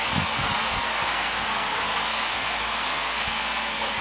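Steady outdoor hiss and rustle, with a few soft low thumps between about half a second and one and a half seconds in.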